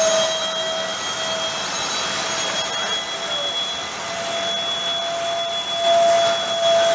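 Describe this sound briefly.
Twin electric ducted-fan motors of a Dynam Me 262 RC jet, heard faintly from a camera on board.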